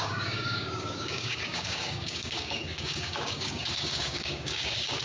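Stone pestle crushing and grinding fresh red chilies in a stone mortar: soft, irregular knocks and scrapes of stone on stone, over a steady low hum.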